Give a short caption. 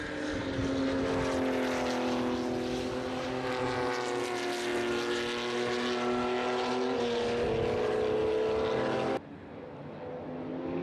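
Race car engines under hard throttle on track, the pitch stepping up and down through gear changes and gliding as cars pass, with abrupt cuts between passes.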